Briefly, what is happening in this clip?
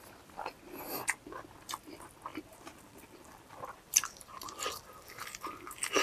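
Close-miked chewing of a mouthful of rice and meat eaten by hand.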